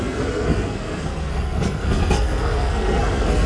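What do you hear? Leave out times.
Manitou-Terex backhoe loader's diesel engine running under load, its pitch rising and falling several times as the front bucket pushes earth and stones. Scattered clanks and knocks from the bucket and rocks come through over the engine.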